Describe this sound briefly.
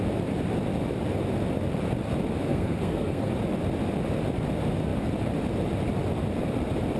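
Steady wind rush and road noise of a car driving, picked up by a camera mounted on its hood.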